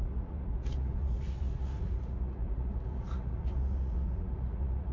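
Tyre and road noise heard inside the cabin of a moving Tesla Model 3 electric car: a steady low rumble, with a few faint ticks about a second in and again a little past halfway.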